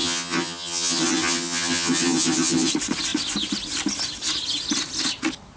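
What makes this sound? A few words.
engine parts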